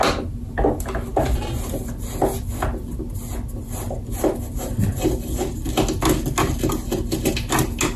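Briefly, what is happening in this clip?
Light, irregular clicks and small knocks of a screwdriver fitting into and turning a screw in a sewing machine's plastic housing.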